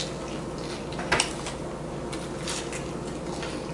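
Two people chewing and eating soft tacos, with faint wet mouth clicks and one sharper click a little over a second in.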